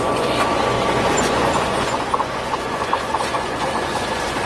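Light single-engine propeller plane's piston engine and propeller running steadily, heard from inside the cockpit.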